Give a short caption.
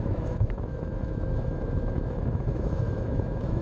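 Skateboard rolling over a concrete path: a steady low rumble from the wheels, with a faint whine riding on top.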